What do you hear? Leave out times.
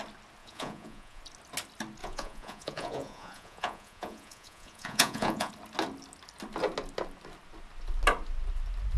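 Rainwater trickling and dripping at the foot of a house downspout, with irregular clicks and knocks as the downspout sections and a plastic leaf filter are handled and fitted together.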